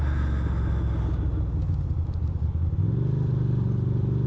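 2006 Ducati Monster 620's air-cooled L-twin engine heard from the rider's seat: running low and uneven through a left turn, then pulling away from about three seconds in with a slowly rising pitch as it accelerates. A short hiss sounds in the first second.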